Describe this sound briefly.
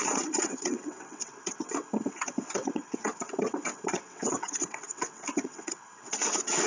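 A makeup gift set being unpacked from its box.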